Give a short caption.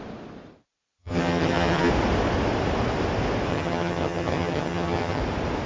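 Steady rushing wind and sea noise with a low rumble.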